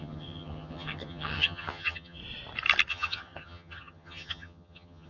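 Crabs being handled in a crab net, making a run of irregular clicks and scrapes about a second in that is densest around the middle, over a low steady rumble.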